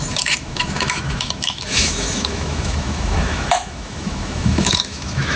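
Metal clicks and scrapes of pliers gripping and twisting a cut-out soldered copper pipe elbow, the piece that had been leaking, as the joint is worked apart. There is a run of light clicks in the first two seconds and one sharper knock a little past the middle.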